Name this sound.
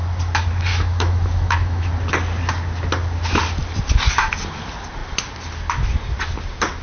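ping pong ball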